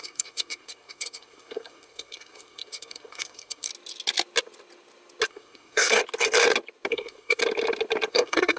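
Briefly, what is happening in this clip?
Clicks, clatter and rustling of items being handled and put away while tidying a sewing room.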